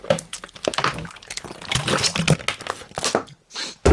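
A run of sharp crinkling clicks and crackles from a drink container being handled and drunk from.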